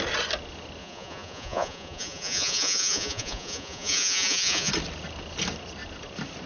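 Light scraping and clinking of a metal dipstick and a plastic funnel being handled at the transmission dipstick tube, with two longer scrapes of about a second each in the middle.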